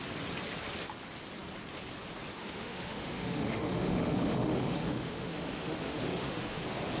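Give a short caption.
Heavy rain pouring steadily onto a flooded yard.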